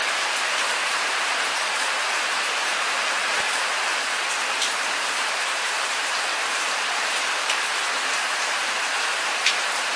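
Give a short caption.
Steady rain falling, with a few sharp ticks scattered through it.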